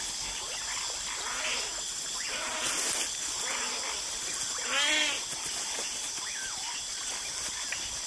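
Steady chorus of insects with a few faint chirps, and one wavering, bleating animal call about five seconds in.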